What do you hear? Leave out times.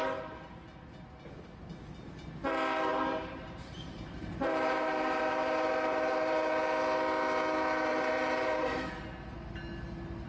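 Union Pacific diesel locomotives' multi-chime horn sounding for a grade crossing: a long blast, a short one.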